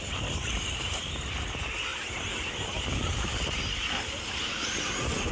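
Radio-control off-road buggies running around a dirt race track, their motors a steady high-pitched drone, with wind noise on the microphone.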